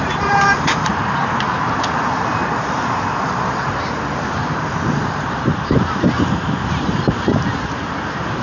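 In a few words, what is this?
car horn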